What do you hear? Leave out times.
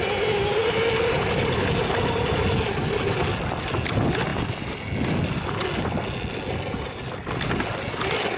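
Electric dirt bike ridden along a dirt trail: the motor's whine rises and falls with speed over a rushing noise of wind and tyres, with scattered knocks from the bike over the ground.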